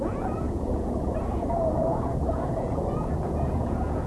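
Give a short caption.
A boy's yelling, heavily muffled and warbling through an 'underwater' audio effect that cuts away all the highs, over a steady low rumble.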